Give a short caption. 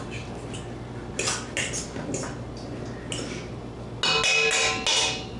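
A fork mashing avocados in a bowl. Scattered light knocks come first.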